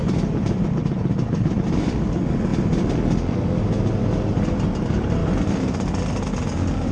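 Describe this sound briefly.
Classic scooter's small engine running steadily while under way, mixed with wind rush over the camera microphone.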